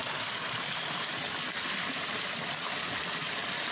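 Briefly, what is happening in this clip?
Water pouring steadily over a small backyard waterfall, an even, unbroken rush.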